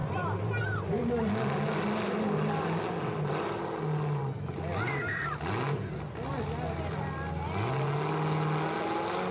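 Demolition derby car engines revving up and down again and again as the full-size cars manoeuvre on dirt, with crowd voices shouting over them.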